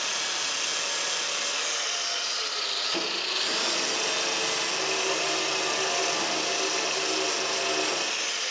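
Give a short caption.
Angle grinder grinding along the edge of a steel patch panel in a jeep's rear wheel well, a continuous loud grinding with a high motor whine.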